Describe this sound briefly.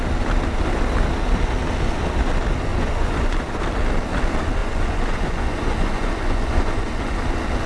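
Wind buffeting the microphone on a moving motorcycle, over the steady drone of the engine and road noise.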